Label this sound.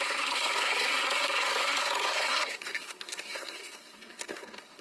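sewing machine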